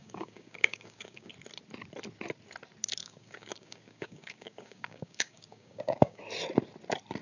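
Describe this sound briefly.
A person biting and chewing chunks of dry clay: irregular, crisp crunches throughout.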